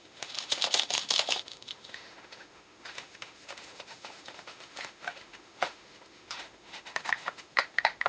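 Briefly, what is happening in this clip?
Irregular clicking and rustling in clusters, like handling noise.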